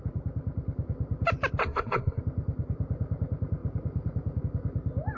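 Motorcycle engine idling, an even low pulse of about ten beats a second. About a second in come five quick high chirps in a row, and faint chirps return near the end.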